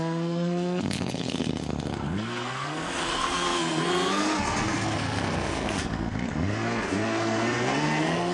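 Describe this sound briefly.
Racing car engines running at high revs on a circuit.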